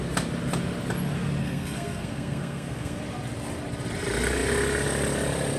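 Hand-pumped stainless-steel milk frother, its plunger clicking about four times a second and stopping just over half a second in. About three and a half seconds in, a louder low engine drone from a passing vehicle sets in over steady background noise.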